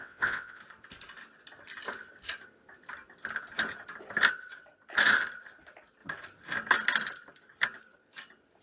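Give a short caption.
Irregular clicks, taps and scrapes of something handling and brushing against the camera, close to its microphone.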